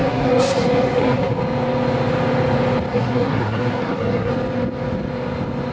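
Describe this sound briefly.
Metra F40PH diesel locomotive No. 118 standing with its EMD 645 two-stroke V16 diesel engine running, a steady loud drone with a constant hum.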